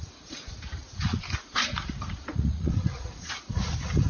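Footsteps scuffing on stone and gravel, a few sharp clicks among irregular low rumbles, over a steady high chirring of crickets.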